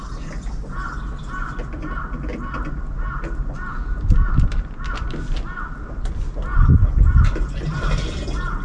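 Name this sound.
bird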